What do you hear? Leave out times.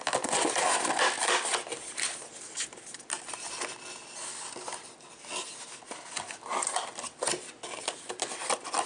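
Plastic shrink wrap being torn and crinkled off a sealed trading-card box, after a few light taps.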